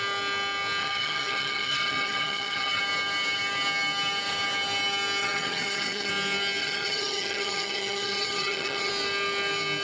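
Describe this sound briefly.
CNC wood router spindle running at a steady pitch, an end mill cutting a relief into a wooden board, with a constant whine and the rasp of the bit in the wood shifting a little as the cut moves.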